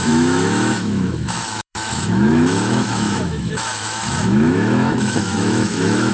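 A demolition-derby car's engine revved hard again and again, each rev rising in pitch and dropping back, several times a few seconds apart. The sound cuts out for an instant about one and a half seconds in.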